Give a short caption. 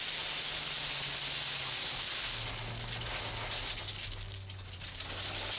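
Rally car engine at racing speed, heard from inside the cabin.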